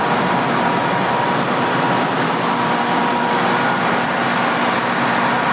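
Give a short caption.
Large methane-fuelled engine-generator sets running, filling the hall with a loud, steady mechanical noise.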